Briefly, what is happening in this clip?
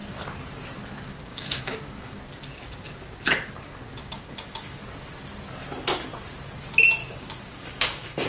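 Irregular clicks, taps and knocks of hands and tools working on an electric scooter's handlebar, plastic and metal parts knocking against each other, a few sharper clicks among them.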